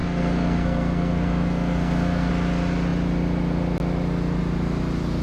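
Steady engine drone under the hiss of fire hoses spraying water.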